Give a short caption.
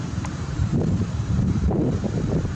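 Steady low outdoor rumble.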